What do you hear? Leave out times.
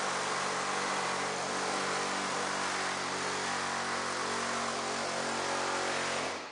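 Pneumatic air hammer fitted with a Skin Zipper forming head, running steadily as it folds the edge of a car door skin over to a 45-degree angle.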